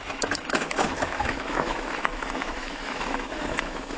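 Bicycle riding over a rocky gravel trail: tyres crunching on loose stones, with sharp clicks and rattles as the bike jolts over rocks, thickest in the first second or so.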